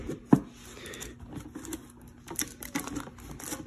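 Plastic shrink-wrap crinkling and rustling with scattered small clicks as hands work at the wrapping on a metal collector's tin; two sharp clicks in the first half second, the second the loudest.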